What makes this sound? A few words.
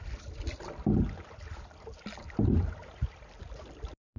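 boat paddle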